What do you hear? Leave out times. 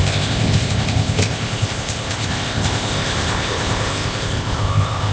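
Open safari vehicle on the move: steady low engine and road noise under an even hiss of wind on the microphone.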